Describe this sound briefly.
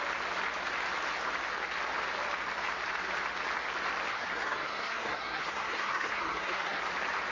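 Audience applauding steadily, a dense, unbroken ovation.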